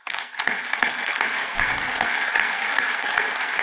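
Audience applause that starts suddenly about a quarter second in, with loud single claps standing out in a steady beat, about two and a half a second, over the general clapping.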